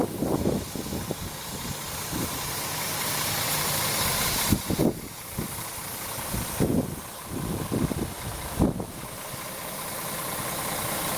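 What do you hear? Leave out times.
Scania R450 tractor unit's 13-litre straight-six diesel idling steadily, with irregular low thumps over it.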